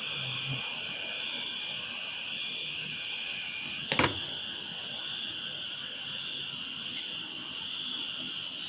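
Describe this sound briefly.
Steady outdoor insect chorus, a continuous high buzz with a pulsing trill.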